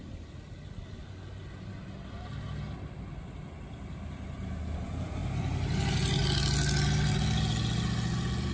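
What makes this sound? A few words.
car engine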